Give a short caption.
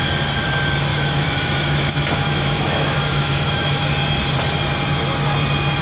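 Saab 340B turboprop winding down after engine shutdown.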